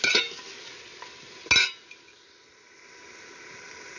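Metal ladle scraping against a metal degchi as chicken is stirred in hot oil, over the sizzle of frying. Two sharp scrapes, one just after the start and one a little under two seconds in, then a quieter steady sizzle.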